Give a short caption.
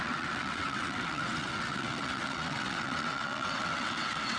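A freight train passing: a BR 185 Bombardier Traxx electric locomotive hauling container wagons.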